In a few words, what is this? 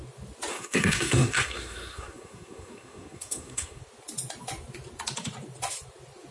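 computer keyboard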